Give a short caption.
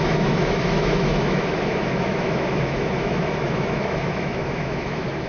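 Automatic car wash heard from inside the car: cloth wash strips slap and scrub against the windshield and body amid hissing water spray.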